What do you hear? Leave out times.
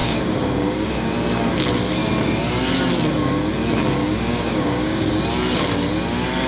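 Small petrol engines of grass-cutting machines running.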